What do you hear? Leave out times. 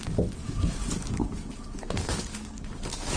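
Plastic shrink-wrap film crinkling and crackling as it is peeled off a cardboard box by hand, in irregular rustles and small crackles.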